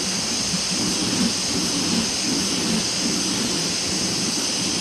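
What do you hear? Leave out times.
A 3D printer printing an outer wall with fuzzy skin: the stepper motors make an uneven, rapidly varying low buzz as the print head jitters, over the steady hiss of the cooling fans.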